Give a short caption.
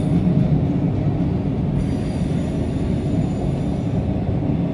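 Empty autorack freight cars rolling past with a steady low rumble of wheels on rail.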